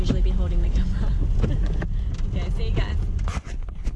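Steady low rumble of a car's engine and road noise heard inside the cabin, the car crawling at walking pace while towing a large car trailer. Quiet voices talk over it.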